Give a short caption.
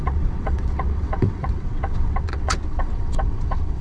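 Inside a truck cab.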